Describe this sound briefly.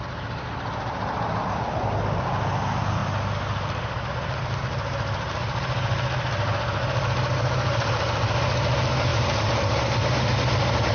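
Heritage locomotive consist (4201, 4501 and 3801) approaching, growing steadily louder.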